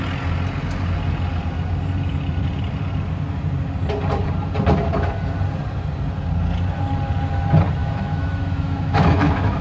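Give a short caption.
Caterpillar hydraulic excavator's diesel engine running steadily as the machine digs and swings its boom, with several sharp knocks along the way.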